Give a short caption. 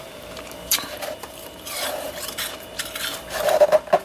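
Thick, powdery freezer frost crunching as a hand digs and scoops into it.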